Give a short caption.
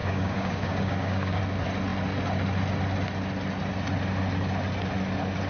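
Kubota DC-70 rice combine harvester's diesel engine running steadily, a loud, even hum, as the machine drives forward through tall grass.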